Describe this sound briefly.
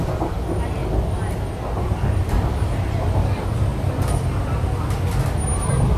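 An MTR East Rail Line R-Train electric train running along the line, heard from inside the car: a steady low rumble and hum.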